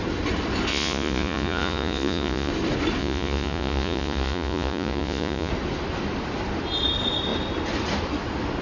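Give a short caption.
Freight train cars rolling past, a steady rumble of wheels on rail with occasional clanks and a few brief high-pitched wheel squeals.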